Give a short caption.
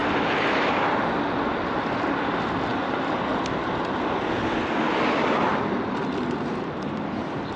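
Riding a Solar FF Lite electric scooter at speed: steady wind rush and tyre noise with a faint motor whine underneath.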